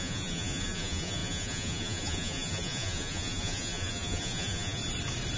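Steady outdoor ambience by a shallow, slow-flowing ditch: a low, even rush of water with a steady high hiss over it, and no sudden sounds.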